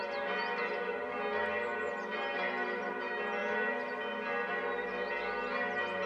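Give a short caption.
Church bells ringing continuously, several bells sounding together in an unbroken wash of overlapping tones.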